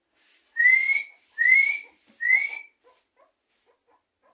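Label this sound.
guinea pig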